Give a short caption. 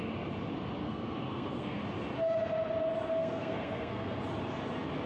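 Madrid Metro train running in from the tunnel and braking to a stop at the platform, with a steady rumble that grows louder.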